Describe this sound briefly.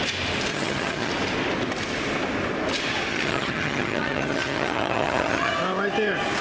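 Ice hockey game ambience in an indoor rink: a steady wash of skates and play on the ice.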